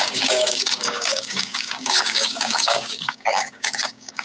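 Clear plastic shrink wrap crinkling and tearing as it is pulled off a sealed card box, in a run of irregular crackles and rustles.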